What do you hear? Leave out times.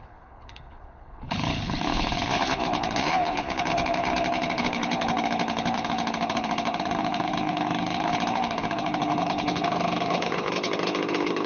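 1978 Harley-Davidson MX250's single-cylinder two-stroke engine being kick-started.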